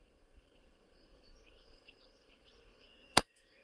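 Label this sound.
air rifle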